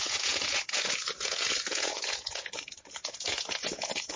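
Clear plastic packaging bag crinkling and rustling as it is handled by hand, with a dense stream of small crackles.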